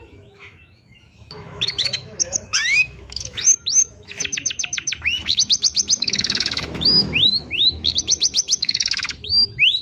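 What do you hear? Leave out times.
Long-tailed shrike singing.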